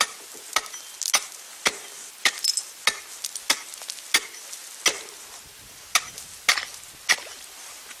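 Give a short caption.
Hatchet chopping a hole in clear, thick new ice.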